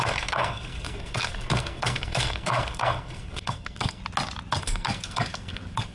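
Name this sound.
knocking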